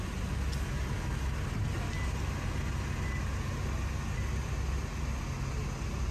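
Toyota Crown hybrid (220 series) creeping past at low speed, a steady low rumble, with a single short knock about one and a half seconds in.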